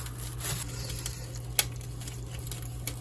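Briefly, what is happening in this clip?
Rustling, crinkling handling noises and a few light clicks as ingredients are piled into a large stainless steel pot and stirred with chopsticks.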